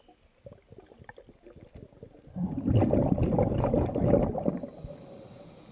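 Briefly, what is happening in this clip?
A diver breathing underwater through a scuba regulator.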